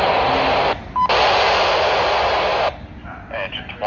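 Fire dispatch radio keying up: two bursts of radio static hiss with a short beep between them, then the dispatcher's voice begins near the end.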